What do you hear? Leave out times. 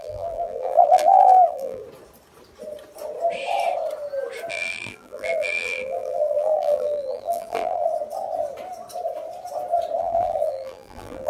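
Two caged spotted doves cooing almost without pause, their calls overlapping; one coos in the 'thổ' style, the other in the 'còi' style.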